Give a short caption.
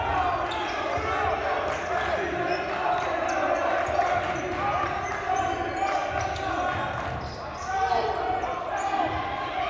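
Basketball game sounds in a reverberant gym: many voices of players and spectators calling out and talking over one another, with a basketball bouncing on the hardwood floor.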